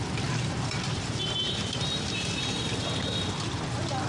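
Cubes of taro rice-flour cake and egg sizzling steadily in hot oil in a large flat iron pan. A metal spatula and ladle scrape and tap against the pan now and then as the food is stirred.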